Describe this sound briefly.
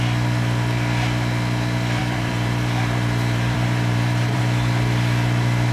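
Steady electrical hum: a strong low tone with a stack of fainter steady tones above it, unchanging throughout.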